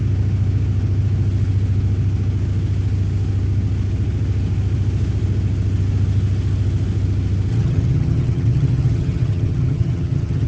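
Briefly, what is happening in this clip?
Diesel train engine running steadily under load, heard from inside the driver's cab as a loud low drone.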